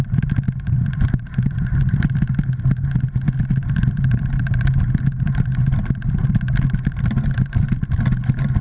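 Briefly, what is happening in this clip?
Mountain bike ridden over a rocky, root-strewn dirt trail, heard from a camera mounted on the bike or rider: a steady low hum and rushing wind noise with frequent small knocks and rattles from the bike.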